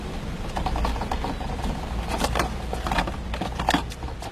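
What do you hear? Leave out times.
A mouse scrabbling inside a plastic water-bottle trap.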